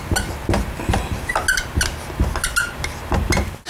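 Dry-erase marker writing on a whiteboard: irregular taps and strokes with several short squeaks.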